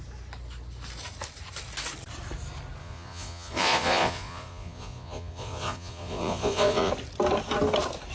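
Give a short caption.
Wood breaking and splintering.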